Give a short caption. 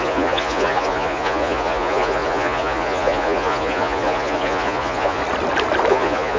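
Small rocky brook babbling: a steady rush of running water over low stones, with a few brief splashes standing out.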